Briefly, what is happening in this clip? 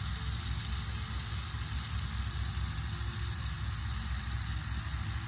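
The small open-frame electric motor and gear drive of a Jouef CC 7107 HO model locomotive running with the body removed, a steady, even whirring hiss.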